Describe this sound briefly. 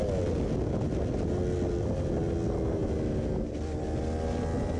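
Sport motorcycle engine running under way, its note climbing and dropping with the throttle and gear changes, with wind rush over the microphone.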